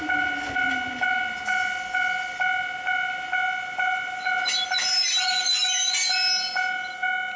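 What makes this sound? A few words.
level crossing bell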